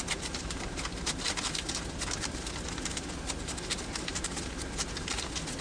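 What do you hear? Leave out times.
A sheet of paper being folded and creased by hand into an origami crane: many small, irregular crinkles and crisp clicks of the paper.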